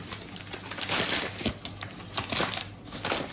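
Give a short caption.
Cardboard mailer box being handled and opened by hand.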